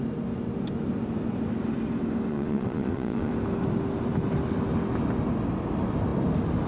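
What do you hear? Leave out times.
Steady engine hum and road noise heard from inside a moving car's cabin.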